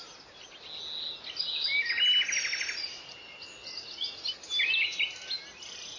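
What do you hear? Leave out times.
Songbirds chirping and singing: many short high chirps and whistles.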